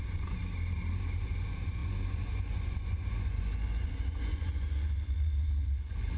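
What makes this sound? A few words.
motorcycle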